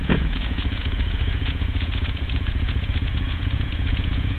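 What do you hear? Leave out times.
Off-road motorcycle engine running steadily at low speed on a rough dirt track.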